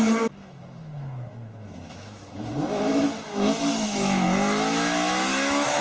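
Rally car engines at full throttle. A Ford Escort Mk2 holds high revs and then cuts off abruptly. A second rally car's engine then comes in quieter and falling, before it rises again from about halfway through. Its revs climb through several quick dips that sound like gear changes, getting louder toward the end.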